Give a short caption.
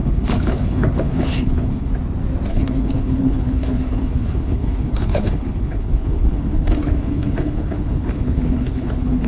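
A motor running steadily with a low, even hum. Scattered light clicks and rustles from handling come over it.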